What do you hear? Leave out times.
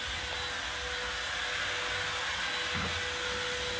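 Makita router spindle running steadily while the MPCNC machine carves a relief into a pine board, a constant whine over the noise of the bit cutting wood.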